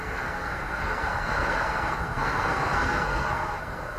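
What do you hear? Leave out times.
Steady wind rush and road noise of a vehicle on the move, slowly swelling and easing in level.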